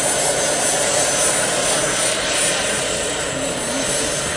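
Small gas turbine of a radio-controlled scale Lama helicopter running in flight, a steady high whine over a broad rushing noise.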